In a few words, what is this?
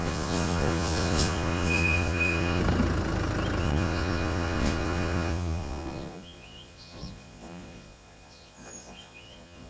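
vehicle engine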